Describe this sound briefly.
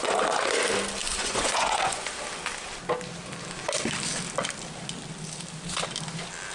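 Car tyre rolling over and crushing hard plastic objects, a plastic egg holder and plastic bowls, which crack and split under its weight.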